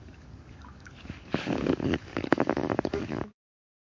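A person laughing, with sharp clicks, over the faint trickle of a small creek; the sound cuts off abruptly about three and a half seconds in.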